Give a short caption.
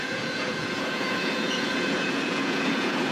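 Intermodal container freight train passing at speed, its wagons running over the rails with a continuous rattle and a steady high-pitched wheel squeal. The loudness swells and eases a little as the wagons go by.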